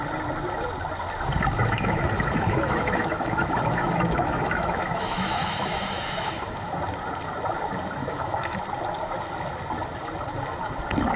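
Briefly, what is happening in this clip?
Scuba regulator breathing underwater: a short hiss with each inhale.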